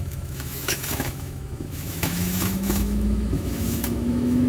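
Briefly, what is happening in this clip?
Plastic stretch wrap crinkling and tearing as it is ripped off a boxed subwoofer, in sharp crackles.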